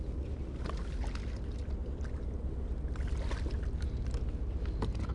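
Steady low rumble of wind on the microphone and water around a small kayak, with scattered light clicks and knocks.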